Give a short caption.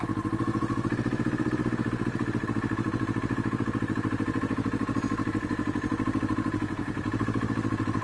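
CFMoto 400NK motorcycle's parallel-twin engine running steadily under way.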